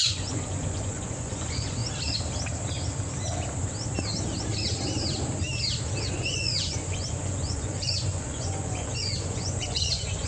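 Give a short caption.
Wild birds chirping and calling, with four much louder, sharp short calls spread through the stretch.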